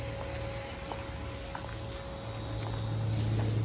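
A steady low hum with a faint higher tone above it, growing slightly louder near the end.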